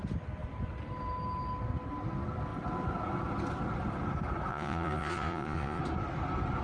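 B2-class tram moving off from a platform stop, its traction motors whining and slowly rising in pitch as it gathers speed, with the rumble of its wheels on the rails.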